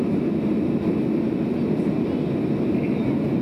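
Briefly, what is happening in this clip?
Jet airliner's engine and airflow noise heard inside the passenger cabin during the climb after takeoff: a deep, steady rush that holds one level throughout.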